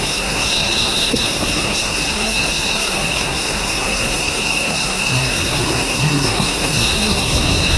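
Crickets chirping steadily and faintly in a continuous high chorus, one of the calls pulsing rapidly.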